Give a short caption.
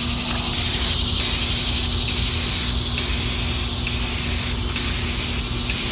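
Aerosol spray paint can spraying.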